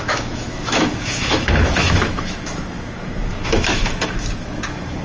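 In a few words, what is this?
knocks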